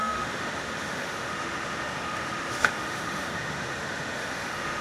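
Steady fan-like background hiss with a faint high whine, and a single sharp click about two and a half seconds in as the plastic transmission case and gears are handled.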